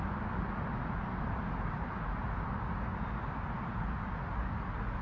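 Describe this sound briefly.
A golf club striking a ball from the tee.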